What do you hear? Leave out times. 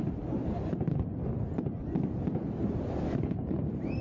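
Aerial fireworks shells bursting in a rapid, unbroken series of bangs over a continuous deep rumble.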